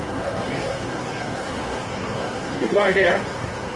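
Steady background noise with faint voices in it; a man says "yeah" about three seconds in.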